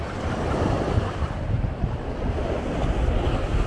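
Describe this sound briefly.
Small sea waves breaking and washing up the sand at the shoreline, with wind buffeting the microphone as a steady low rumble.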